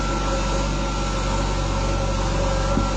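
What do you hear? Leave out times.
JCB backhoe loader's diesel engine running steadily while its backhoe bucket digs, with several spells of knocking and clatter as the bucket strikes and scrapes soil and stones.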